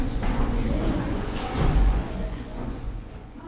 Brussels, Rue de Rome, at the library